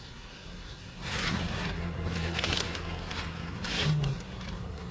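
A steady low mechanical hum, like a motor running, sets in about a second in and holds an even pitch, with brief rustling noises over it.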